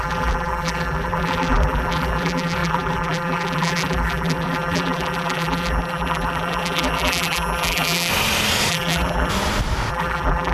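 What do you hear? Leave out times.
Steady noise of highway traffic.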